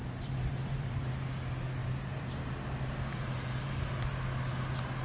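Road traffic noise: a steady, even rumble of passing vehicles with a continuous low hum underneath.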